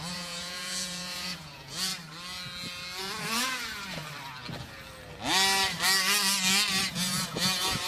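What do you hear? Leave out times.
Gas two-stroke engine of a 1/5-scale Redcat RC truck revving up and down as the truck is driven hard on loose dirt, its pitch rising and falling with the throttle.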